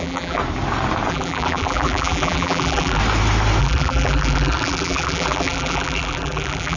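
A vehicle driving on a dirt track: engine running under a steady rumble of tyres and road noise, with many small clicks and rattles. The engine grows louder about three to four seconds in, then eases off.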